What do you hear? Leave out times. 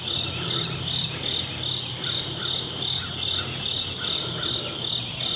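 Steady chorus of night insects.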